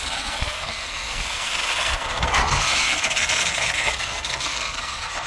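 WPL D12 RC kei truck driving over a rough concrete driveway and dirt: its small electric motor and gears whir and its tyres hiss and crunch on grit. It gets louder about halfway through as the truck comes closer.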